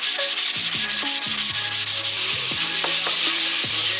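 Hand sanding with sandpaper on a primered bumper-cover panel, rubbing off a black guide coat over white primer to show up pinholes and low spots. Quick back-and-forth strokes at about six a second, blending into a steady rasp a little after halfway.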